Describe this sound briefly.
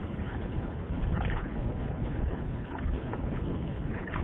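Sea water lapping and slapping against the hull of a small wooden fishing boat: a steady wash over a low rumble, with a few soft splashes.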